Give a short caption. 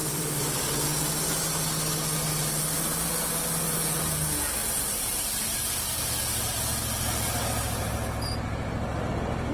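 Wood-Mizer LT15 portable band sawmill running, its band blade cutting through an olive log: a steady hum under a hiss.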